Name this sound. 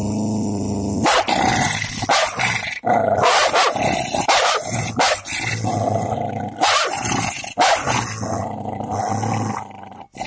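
dog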